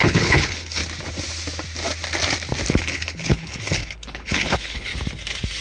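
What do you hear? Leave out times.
Thin plastic packaging bag crinkling and rustling as it is handled and pulled out of a cardboard box, with a few knocks.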